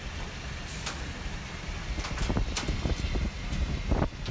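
Boeing 737-800 passenger cabin noise heard from a window seat: a steady low rumble with scattered short knocks and clicks, the loudest about four seconds in.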